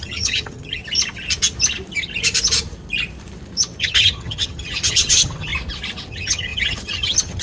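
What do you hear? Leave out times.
A flock of budgerigars chirping and chattering continuously, many birds at once.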